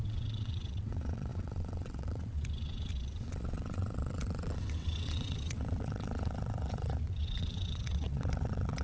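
Domestic cat purring close up while tending a newborn kitten, a steady low purr that swells and fades about every two seconds with each breath, with faint soft clicks scattered through it.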